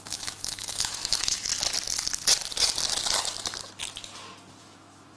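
Foil wrapper of a Topps Formula 1 trading-card pack being torn open and crinkled: a dense, crisp crackling that dies away about four seconds in.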